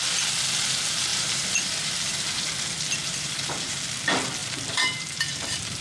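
Chopped chilies sizzling in hot oil in a steel wok, a steady hiss that slowly eases. From about three and a half seconds in, a metal wok spatula scrapes and knocks against the wok a few times as the chilies are stirred.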